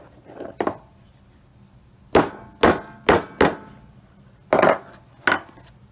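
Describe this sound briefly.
Sharp metallic knocks on a steel bench anvil.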